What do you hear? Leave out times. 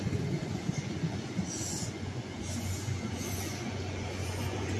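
A GWR InterCity 125 High Speed Train with Class 43 diesel power cars pulling out of the station and passing close by. The engines give a steady low drone over the rumble of the coaches on the track.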